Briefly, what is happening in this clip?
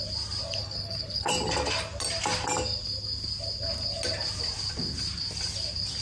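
A steady, high-pitched insect trill throughout.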